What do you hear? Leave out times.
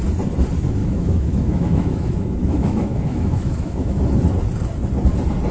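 Steady rumble of a passenger coach of the Sribilah executive-class train running on the rails, heard from inside the carriage, with faint clicking of the wheels over the track.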